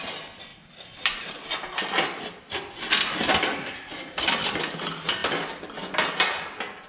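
Rusty steel diamond-plate floor panel of an old Clark forklift scraping and rubbing against the frame and levers as it is worked free, with a few sharp metal clanks.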